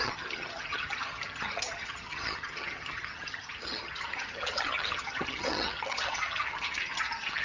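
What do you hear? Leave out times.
Water dripping and trickling from a rock ceiling into the pool of a rock-cut water cave.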